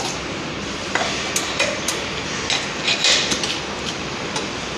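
Light clicks and knocks of metal and plastic parts as a roll of packaging film is fitted on its metal shaft and the shaft's locking collar is slid on and its knob tightened: several scattered taps, the loudest about three seconds in.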